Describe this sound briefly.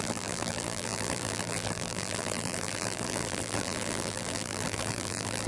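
Truck engine running steadily as the truck reverses into a covered passage, a loud even noise over a low hum.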